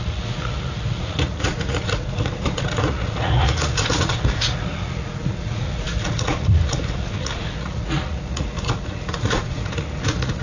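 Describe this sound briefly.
Irregular light clicks and taps of small machine screws, a hex driver and aluminium bracket parts being handled and fitted on a tabletop, over a steady low hum.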